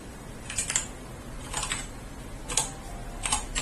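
Computer keyboard being typed on: a handful of light, irregular keystrokes, some in quick pairs, as a search query is entered.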